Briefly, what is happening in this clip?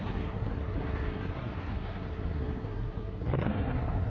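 Wartime battlefield field recording of German artillery fire and street fighting: a continuous rumble of shell bursts and gunfire.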